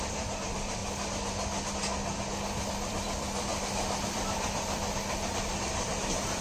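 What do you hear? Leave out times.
Mandavi Express passenger train running along the track: a steady rumble of wheels on rail under a constant low hum.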